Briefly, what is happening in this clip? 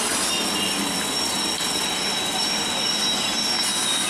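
Indian Railways EMU local train standing at the platform with its equipment running: a steady hiss and hum.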